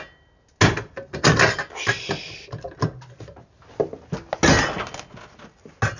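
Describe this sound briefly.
Irregular knocks, clanks and scrapes of hand tools working at the metal housing of an old bathroom exhaust fan, nailed with 10-penny nails to the ceiling joists, as it is pried loose. The knocks come unevenly, a dozen or more.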